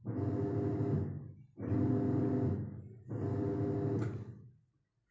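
Whirlpool Stainwash Ultra top-load washing machine running its self-diagnostic test: the wash motor runs in three bursts of about a second each with short pauses between, agitating the water in the tub.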